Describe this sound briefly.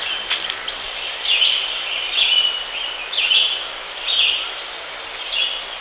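Woodland ambience picked up by a trail camera's microphone: a steady high-pitched outdoor sound with small ticks.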